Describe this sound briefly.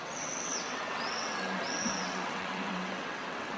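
City street ambience: a steady hiss of traffic.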